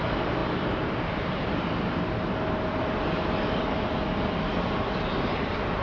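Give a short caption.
Airbus A350-900's Rolls-Royce Trent XWB jet engines running at low thrust during taxi with a steady whine.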